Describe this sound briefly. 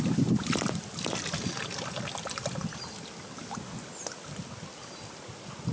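Water trickling steadily from the return pipe into a fish tank, circulated by a vertical windmill.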